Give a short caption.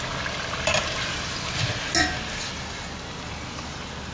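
Hot frying oil sizzling steadily in a steel pot.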